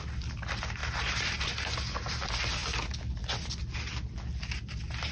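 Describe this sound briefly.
Paper rustling as a pile of papers and printed images is leafed through, in short, irregular crinkles and soft taps.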